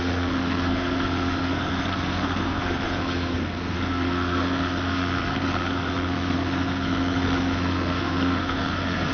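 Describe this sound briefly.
Model aircraft's motor and propeller running steadily, heard up close through its onboard camera, a continuous hum with an even tone.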